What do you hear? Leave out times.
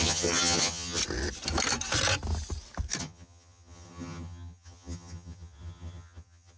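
Irregular clattering and rattling of metal and plastic as an airbag control module (occupant restraint controller) is worked loose and pulled up from its mount by gloved hands.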